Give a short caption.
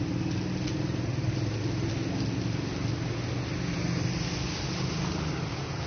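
Heavy rain pouring down as a dense, steady rushing noise, gradually getting louder.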